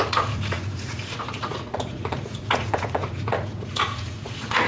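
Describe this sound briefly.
Ratchet and socket clicking, with small metal clinks in quick, uneven runs, as the engine's oil pressure switch is worked loose.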